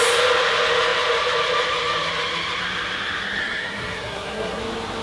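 Large supply fan of a theatre air handling unit running, a steady rush of air with a hum, drawing air through an open door on its suction side. A stage smoke machine's hiss cuts off about half a second in.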